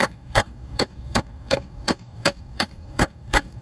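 Hammer driving nails into wooden boards with a steady run of sharp blows, about three a second.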